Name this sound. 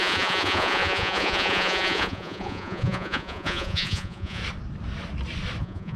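pouring water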